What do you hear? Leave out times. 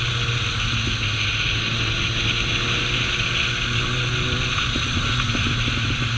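Kawasaki ZRX1200 inline-four motorcycle engine running under way, its pitch falling and rising with throttle through the bends.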